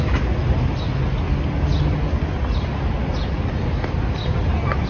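Outdoor park ambience: small birds chirping in short, falling notes a few times a second over a steady low rumble.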